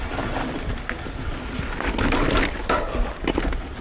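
Mountain bike rolling fast down a dirt trail: a steady rumble of tyres and rushing air, with a run of sharp rattles and knocks from the bike over bumps starting about halfway through.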